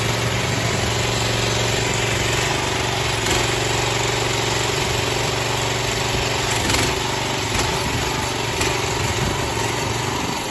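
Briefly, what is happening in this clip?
Dragon PB1000 tracked mini dumper's small single-cylinder petrol engine running steadily as the machine drives and tips its skip, its note sagging and recovering a few times under load.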